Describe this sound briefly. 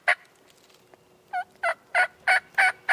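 Turkey yelping.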